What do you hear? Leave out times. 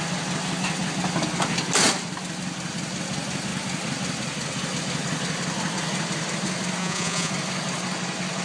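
A 1982 Chevrolet El Camino's engine idling steadily.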